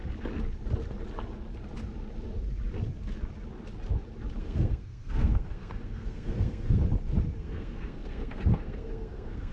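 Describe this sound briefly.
Mountain bike riding down a dirt and rock trail: wind buffeting the action camera's microphone and the bike rattling and knocking over roots and rocks, with frequent sharp bumps.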